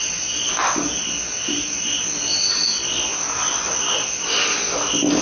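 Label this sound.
cricket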